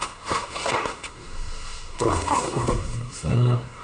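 Handling of a cardboard trading-card box and cards on a table: a series of sharp knocks and rustles as the box is moved. A short stretch of low voice comes in the second half.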